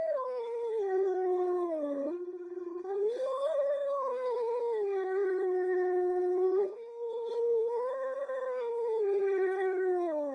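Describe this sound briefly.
Wolves howling together: one holds a long steady note throughout.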